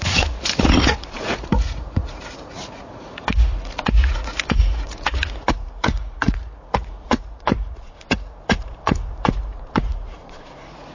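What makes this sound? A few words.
axe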